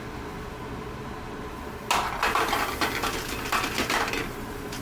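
Metal sauté pan being shaken and tossed on a gas burner's grate, clattering and scraping in a run of sharp knocks starting about two seconds in, over steady background noise.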